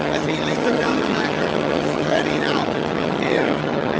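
410 sprint car V8 engines running at racing speed around a dirt oval, a steady drone, with people's voices talking over it.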